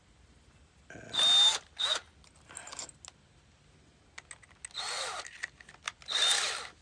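Power drill run in about half a dozen short trigger pulls, its motor whining up in pitch and winding down again with each burst.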